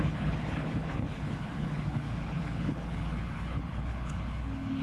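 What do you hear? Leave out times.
Heavy diesel engines of a tractor pulling a forage wagon and a self-propelled forage harvester, running steadily under load while chopping maize.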